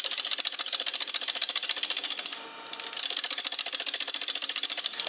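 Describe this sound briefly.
A turning tool cutting a spinning wooden bowl blank on a woodturning lathe: a loud, continuous hissing scrape as shavings come off. It is broken by a longer pause and several brief ones when the tool leaves the wood, and in those gaps the lathe's steady motor hum comes through.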